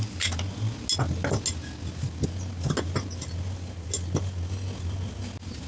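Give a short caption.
Air rifle parts and hand tools clicking and clinking as the gun is taken apart: a screwdriver and pliers work on the steel action, and small metal parts are tapped and set down at irregular moments over a steady low hum.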